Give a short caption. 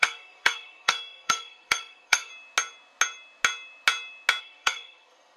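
A blacksmith's hand hammer strikes red-hot, freshly forge-welded steel from a horseshoe rasp on an anvil, and the anvil rings with each blow.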